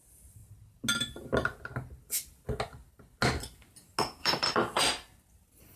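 A glass bottle of hard cider being handled and uncapped, a string of sharp glass clinks and knocks, the loudest near the end.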